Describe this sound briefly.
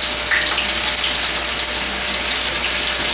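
Breaded rabbit pieces frying in hot oil: a steady sizzle with scattered small crackles.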